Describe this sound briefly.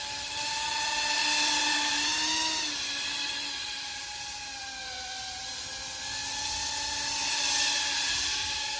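The twin brushless motors and propellers of a 3D-printed RC Avatar Scorpion gunship in flight: a steady high whine whose pitch rises and falls with the throttle, growing louder and fainter as the model moves about.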